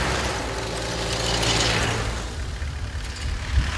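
A motor vehicle engine running with a steady low hum, under a wider rushing noise that swells over the first two seconds and then fades, with a short low bump near the end.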